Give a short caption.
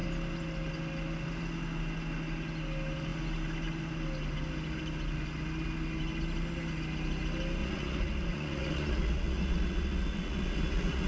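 John Deere 8430 tractor's six-cylinder diesel engine running steadily under load while pulling a cultivator.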